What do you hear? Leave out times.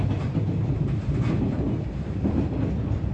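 Cabin of a 415 series electric train running along.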